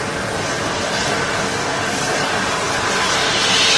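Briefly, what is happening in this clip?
LMS Fowler 4F 0-6-0 steam locomotive hissing steam.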